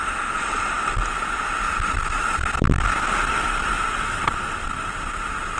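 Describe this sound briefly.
Whitewater rapids rushing steadily around a kayak, heard up close, with occasional sharp splashes and knocks from paddle strokes and water hitting the boat.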